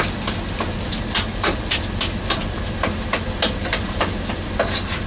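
A spoon knocking and scraping against a cooking pot at irregular intervals, about two strokes a second, as ground beef is broken up into crumbles in it. A steady low hum runs underneath.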